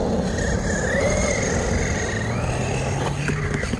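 Earthquake 8E electric RC monster truck driving on asphalt: a thin motor whine that wavers up and down with the throttle over a steady rush of tyre and wind noise.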